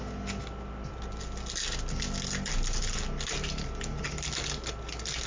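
Foil wrapper of a Panini Select football card pack crinkling and tearing as it is crumpled and ripped open by hand, a quick run of sharp crackles starting about one and a half seconds in and going on for several seconds.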